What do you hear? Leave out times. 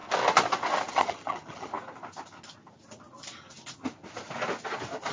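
Latex balloons squeaking and rustling in irregular bursts as they are rubbed and pressed together by hand.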